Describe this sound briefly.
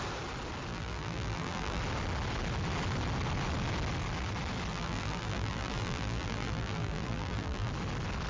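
Space Shuttle main engine (RS-25) firing on a test stand.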